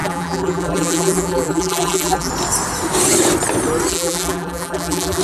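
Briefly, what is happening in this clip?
Electric motor and gears of a radio-controlled scale crawler truck whining in repeated short bursts of throttle as it crawls over dirt and roots.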